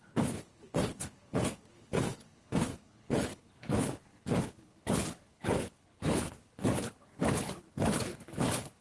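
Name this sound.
marching footsteps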